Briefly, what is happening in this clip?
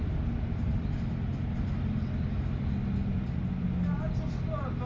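Steady low drone of a double-decker bus's engine and running gear, heard from inside the upper deck while it drives through city traffic, with a few steady low hum tones under it.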